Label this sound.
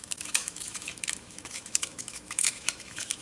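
foil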